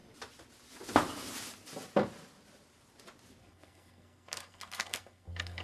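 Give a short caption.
Things being handled at a kitchen counter.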